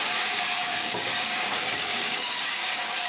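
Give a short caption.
Sawmill band saw ripping a sengon log lengthwise into a beam: a steady hiss of the blade cutting through the wood.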